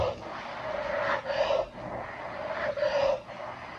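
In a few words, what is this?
blowing breath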